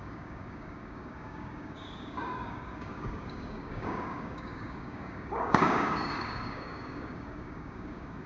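Badminton racket strings hitting a shuttlecock during a rally: several light hits from the far side of the court, then one loud overhead hit close by about five and a half seconds in, echoing in the hall.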